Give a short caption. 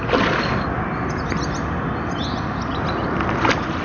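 A hooked carp being played in to the landing net, water splashing and sloshing at the surface, over a steady background hiss with a few sharp clicks scattered through.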